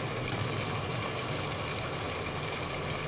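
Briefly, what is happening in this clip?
Rice boiling in a large aluminium pot of water at a steady rolling boil; the basmati is being parboiled to about 60–70% done.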